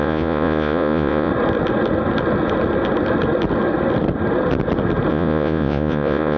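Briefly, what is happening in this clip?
Steady wind rush on the microphone and tyre noise from a road bicycle riding at speed, with frequent sharp ticks and rattles.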